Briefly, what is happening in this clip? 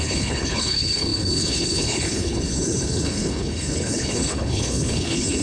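Freight train cars rolling steadily past: a continuous low rumble of wheels on rail, with high wheel squeals coming and going.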